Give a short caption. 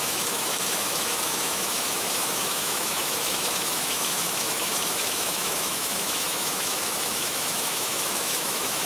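Steady rainfall: a faint, even hiss of rain on a surface, unchanging throughout.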